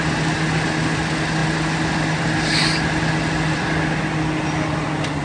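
Steady low hum of an idling engine, even in pitch throughout, with a brief hiss about three seconds in.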